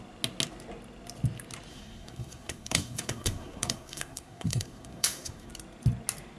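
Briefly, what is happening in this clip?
Plastic frame of a Samsung Galaxy A70 being pressed together by hand, its clips snapping into place.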